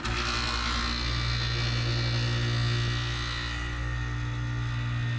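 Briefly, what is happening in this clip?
Outdoor air conditioner condenser unit powered up after a contactor replacement.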